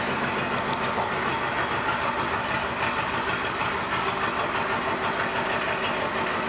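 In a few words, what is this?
motorcycle engine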